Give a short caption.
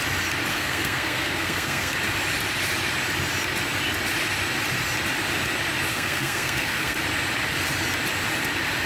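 Steady factory-floor machinery noise: an even, unchanging roar with a faint high whine running through it and a few faint clicks.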